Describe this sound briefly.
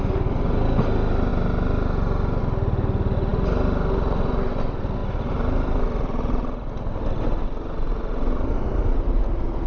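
BMW G 310 GS motorcycle's single-cylinder engine running under way, with steady road and wind noise.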